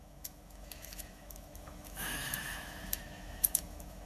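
Fingernails picking at and peeling the release-paper backings off adhesive 3D foam pads stuck to a cardstock panel: faint scratchy rustling of paper from about two seconds in, with a few sharp little clicks near the end.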